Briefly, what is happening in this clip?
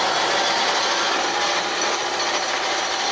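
ISEKI tractor's diesel engine running under load as its rear rotary tiller churns rice-field stubble.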